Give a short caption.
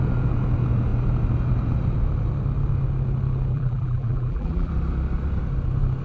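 Yamaha YB125SP's single-cylinder 125 cc engine running steadily while riding, under a rush of wind noise.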